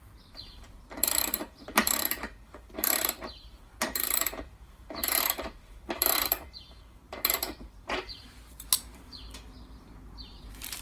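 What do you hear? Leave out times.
Ratchet socket wrench tightening a wheel's axle bolt against a spanner.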